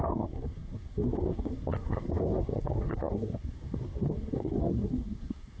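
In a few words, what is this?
wind noise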